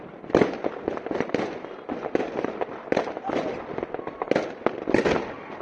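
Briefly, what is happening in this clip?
Fireworks and firecrackers going off across a town at once: a dense, unbroken run of bangs and crackles, with some louder bangs standing out.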